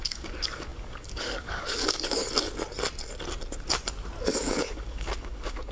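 Close-miked eating sounds: slurping a bok choy leaf and noodles from a soup, with wet chewing and mouth clicks throughout. There are two longer slurps, one about one and a half seconds in and one a little before the end.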